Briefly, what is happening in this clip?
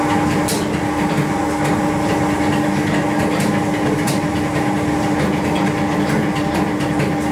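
Baguette moulding machine running with a steady, even hum, carrying two clear steady tones, a low one and a higher one, with a few faint ticks over it.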